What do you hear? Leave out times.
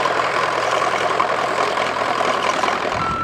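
A small tracked snow plow's engine running loudly.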